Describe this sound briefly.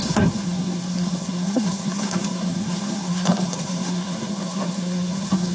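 Steady low hum of a parked car running, with scattered knocks and thumps as things are moved around in the car and trunk.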